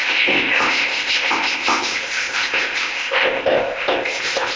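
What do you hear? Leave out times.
Rough rubbing and scraping as a metal motorcycle mudguard is scrubbed by hand in a basin of water.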